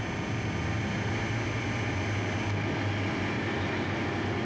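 Avro Shackleton's four Rolls-Royce Griffon V12 piston engines running steadily on the ground after start. It is a loud, even engine noise with a strong low hum.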